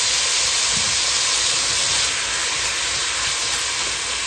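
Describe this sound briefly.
Ground beef frying in a nonstick pot with a steady sizzle, diced onion and bell pepper just added, with occasional light scrapes and taps of a silicone spatula stirring.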